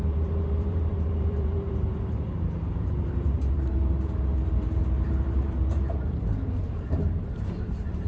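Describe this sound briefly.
Route bus engine running with a heavy low rumble, heard from inside the bus.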